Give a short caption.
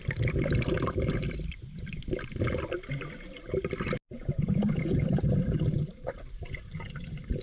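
Rushing, bubbling water noise recorded underwater, dense and low.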